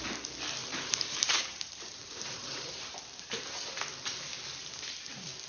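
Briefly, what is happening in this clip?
Pop Rocks candy crackling and popping on clear glue slime: a dense fizzing crackle of many tiny sharp pops, with a few louder snaps.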